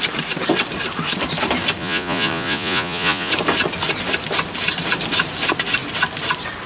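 Mink in wire-mesh cages: dense, irregular clicking and scratching, with a few short high-pitched sounds among them.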